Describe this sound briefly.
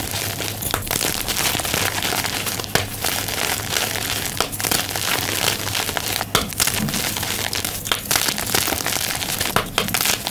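Blocks of magnesium-carbonate gym chalk crushed and crumbled in the fingers over loose chalk powder: a continuous dry crunching and crackling, dense with sharp little snaps as the blocks break.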